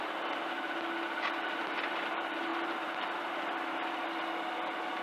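C42 microlight's engine running steadily at low taxi power, a constant hum with a few faint ticks.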